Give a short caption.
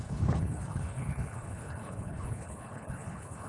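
Riding noise from a bicycle on city asphalt: rumble from the tyres and wind on the microphone.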